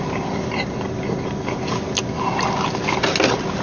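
Someone biting into and chewing a hoagie on a crusty seeded roll: faint mouth sounds with a few short crackles and clicks, the sharpest a little after three seconds in.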